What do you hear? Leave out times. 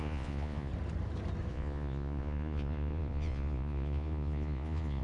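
Wind rumbling on the microphone, over a low steady drone of a boat engine out on the water.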